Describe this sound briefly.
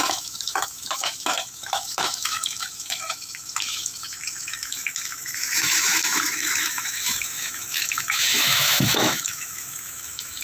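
Sliced shallots and garlic frying in oil in a stainless-steel electric pot: a steady sizzle.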